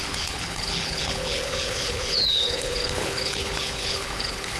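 Night forest ambience: crickets chirping steadily, with scattered sharp crackles of a campfire. A short high whistle falls in pitch a little over two seconds in.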